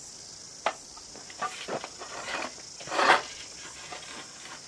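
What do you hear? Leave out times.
Steady high-pitched buzz of insects, with scattered knocks and crunches at irregular intervals.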